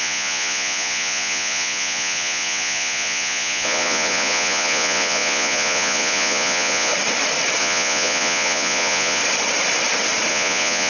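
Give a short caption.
Steady rushing water, like a stream, under a steady high-pitched hum.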